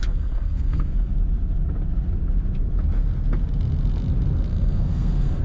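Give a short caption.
Car driving on a road: a steady low rumble of engine and tyres.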